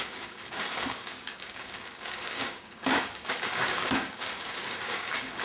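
Plastic bag crinkling as a coconut inside it is handled and shifted about, with two sharp knocks about a second apart a little past halfway.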